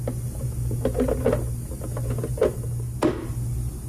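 A low steady hum with scattered light clicks and knocks; one sharp click a little past three seconds in is the loudest.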